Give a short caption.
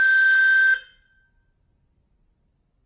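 Aico Ei208 carbon monoxide alarm sounding under a test-button press.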